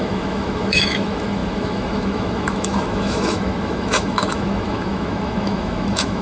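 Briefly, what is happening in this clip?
Metal fork clinking and scraping against a plate of noodles: about ten separate sharp clicks scattered through the stretch.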